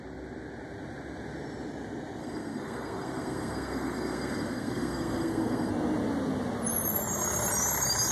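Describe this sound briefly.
Mack garbage truck with a New Way automated side-loader arm: the engine drops in pitch as the truck pulls up, with a hiss of air brakes as it stops. The engine keeps running while the arm picks up and dumps a cart.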